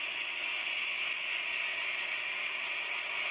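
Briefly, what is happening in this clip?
HO scale model train rolling past: a steady high whirr from the locomotive motors and wheels on the track.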